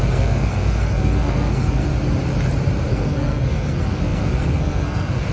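Mini excavator's small diesel engine idling steadily, a low even rumble.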